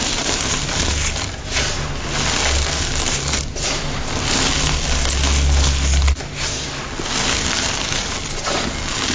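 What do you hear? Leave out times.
Hands crushing and crumbling lumps of dry, dusty blue reformed powder mix, giving continuous soft crunching and crackling in squeeze after squeeze with brief pauses.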